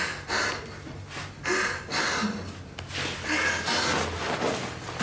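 A man breathing hard, with short audible breaths in and out recurring every half-second to second.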